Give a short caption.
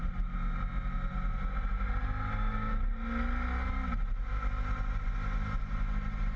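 Honda VFR800 V-Tec's V4 engine running under way, heard from on board the motorcycle over a steady rush of wind.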